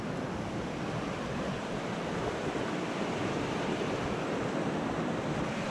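Fast-flowing creek water rushing over rocks in a small cascade: a steady wash of water noise.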